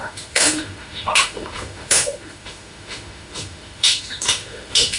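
Udon noodles being slurped from a bowl: four short, wet slurps a second or two apart, with quieter mouth sounds between.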